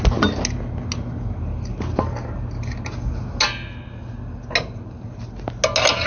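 Locking pliers and a flathead screwdriver clinking against the steel brake shoe and return spring of a semi-truck drum brake as the spring is pried loose, with a sharp metallic clank and brief ringing a little before the middle and a few more clicks later. A steady low hum runs underneath.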